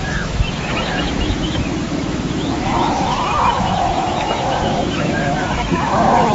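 Lion cub giving a wavering, whining growl that begins about two and a half seconds in and runs for several seconds, the sound of cubs squabbling over the lioness's milk. Faint bird chirps are heard throughout.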